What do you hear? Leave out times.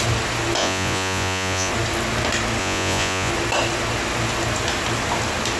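Scattered light ticks and clicks from a nonstick wok holding minced garlic in oil that is slowly heating, with a spatula handled over it, above a steady low hum.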